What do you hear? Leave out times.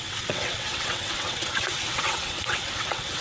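A metal ladle stirring curry sauce in a metal pan, with many short clicks and scrapes of the ladle against the pan, over a steady sizzle of the sauce cooking.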